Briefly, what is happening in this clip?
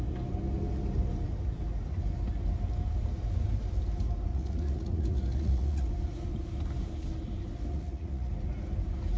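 Car driving on wet city streets, heard from inside the cabin: a steady low engine and road rumble.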